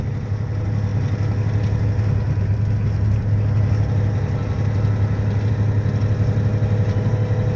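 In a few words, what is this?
truck engine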